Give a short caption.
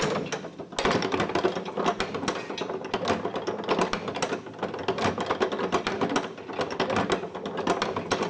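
Antique washing machine gearing and wooden dolly agitator being worked.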